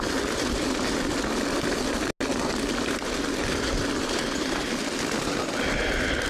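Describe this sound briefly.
Giant Trance mountain bike ridden fast over rough dirt trail: steady rattle of tyres, chain and frame over roots and rocks, mixed with wind on the camera microphone.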